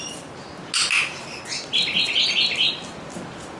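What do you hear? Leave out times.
Small birds chirping in short runs of quick notes.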